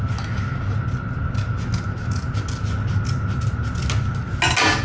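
Scissors snipping through construction paper, a run of small faint clicks. Near the end there is a single louder clack as the scissors are put down on the table.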